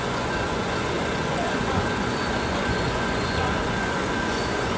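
Steady background noise of distant road traffic, with a faint steady high whine throughout.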